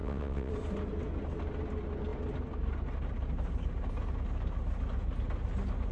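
Vehicle engine idling, a steady low rumble heard from inside the cab, which grows a little stronger about three seconds in.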